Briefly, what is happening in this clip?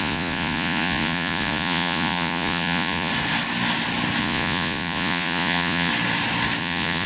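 Tractor diesel engine running steadily, with a constant mechanical drone.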